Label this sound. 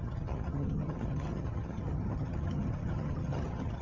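rain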